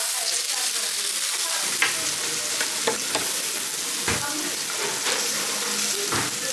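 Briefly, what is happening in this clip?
Steak sizzling steadily on a hot serving plate, with a few sharp clicks of knife and fork against the plate.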